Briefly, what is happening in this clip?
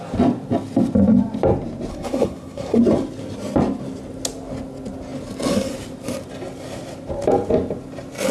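Particleboard cabinet door panel being worked by hand into its frame: irregular wooden scraping and rubbing, with scattered light knocks as the board bumps against the cabinet.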